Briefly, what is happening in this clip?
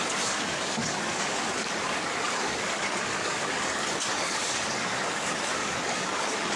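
Steady rush of flowing creek water, with a few sharp clicks and knocks over it.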